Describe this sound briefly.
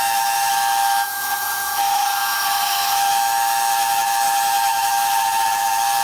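Homemade metal lathe turning a steel spindle shaft with the cutting tool taking a cut: a steady high-pitched whine over a hiss of cutting.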